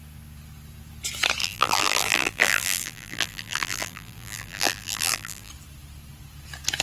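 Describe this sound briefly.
Small cardboard boxes and shredded paper filler being handled: irregular bursts of rustling and crinkling with a few sharp clicks and taps.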